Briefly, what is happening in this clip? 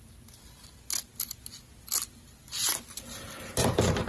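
Scissors snipping through folded, glued printer paper in short, scattered cuts, with paper rustling as it is handled.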